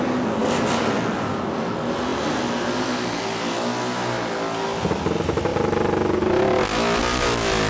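Racing motorcycle engines running and being revved up and down repeatedly, with a quick stutter of sharp blips about halfway through.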